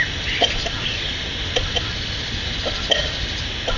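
A few isolated sharp clicks over a faint steady hiss, with a brief squeaky chirp right at the start.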